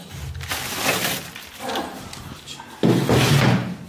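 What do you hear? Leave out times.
Handling noise: four bursts of knocking and rustling.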